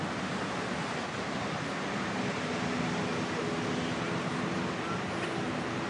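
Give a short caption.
Steady rush of wind and water along the strait.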